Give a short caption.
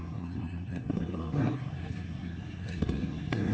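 Trials motorcycle engine revving in short blips over a steady idle, with clattering knocks from the bike hopping and landing.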